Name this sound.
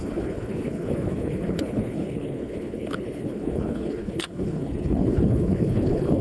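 rigging hardware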